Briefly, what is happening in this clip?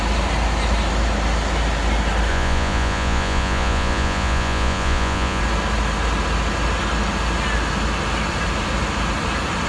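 Navistar MaxxForce DT diesel engine running steadily with a low rumble during a parked forced regeneration of the diesel particulate filter.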